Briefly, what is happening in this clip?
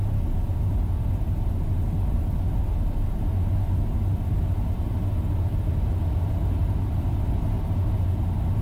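Dacia Dokker minivan driving, heard from inside the cabin: a steady low rumble of engine and road noise.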